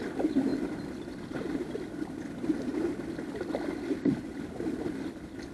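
Double-bladed kayak paddle stroking through calm river water, with soft irregular splashing and dripping from the blades. A single sharp knock about three and a half seconds in.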